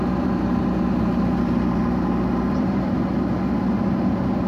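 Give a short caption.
Diesel engine of a JCB 3DX backhoe loader running steadily at an even speed as the machine works.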